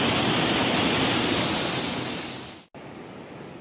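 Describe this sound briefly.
Ocean surf and wind on the microphone, in several short clips cut together.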